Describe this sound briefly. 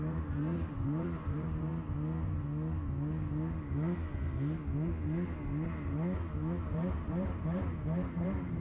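Two-stroke mountain snowmobile engine running while riding through deep snow, its pitch rising and falling with the throttle.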